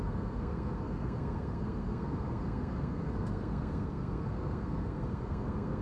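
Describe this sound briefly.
Steady cabin noise of an Airbus A320 airliner at cruise: an even rush of engine and airflow noise with a faint hum underneath.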